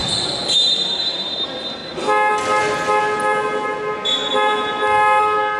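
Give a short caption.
Indoor basketball game on a hardwood court: the ball bouncing, sneakers squeaking and players calling out, echoing in a large gym.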